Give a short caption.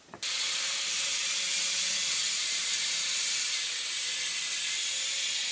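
N gauge model trains running on the layout track: a steady hiss of small motors and wheels.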